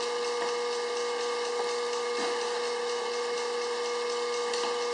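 Steady electrical hum with one constant mid-pitched tone, under a few faint, irregular scrapes of a plastic spreader wiping polyester body filler onto the car's panel.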